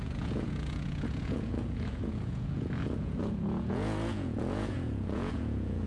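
ATV engines running while riding a rough dirt trail, the revs rising and falling a few times about three and a half to five seconds in, with scattered clatter from the bumps.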